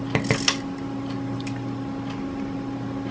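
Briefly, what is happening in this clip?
Micro R/C servo throwing a model railway turnout through a wire linkage.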